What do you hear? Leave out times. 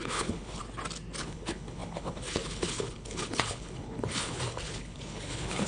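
Cardboard box being opened by hand: the flap scraping and catching, and bubble wrap crinkling, in a dense run of sharp rustles and clicks.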